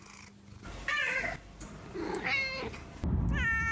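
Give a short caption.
Domestic cats' calls cut one after another: a run of short meows and other brief calls, some rough and some clearly pitched.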